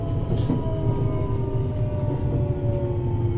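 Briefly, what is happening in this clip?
Interior running sound of a JR West 521 series electric train: wheel and rail rumble with the motors' whine falling steadily in pitch as the train slows.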